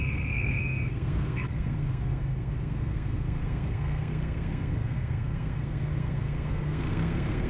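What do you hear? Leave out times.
Suzuki GSX-R150's single-cylinder engine running under the rider, its pitch rising and falling several times as the throttle opens and closes, over the steady noise of the surrounding motorbike traffic.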